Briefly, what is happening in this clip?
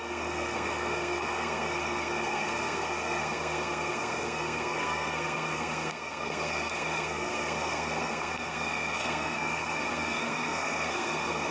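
Electric fans running steadily: a constant whirring rush with a thin high whine held on top.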